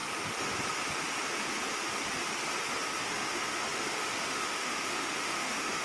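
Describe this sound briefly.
Wide curtain waterfall pouring in many thin strands down a cliff into a rocky pool, with rapids over rocks: a steady, even rush of falling and running water.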